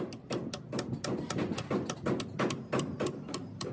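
Steady run of sharp metallic clicks, about five a second, as a steel rod is jabbed repeatedly into the core of a Komatsu D155 dozer radiator to clear its tubes.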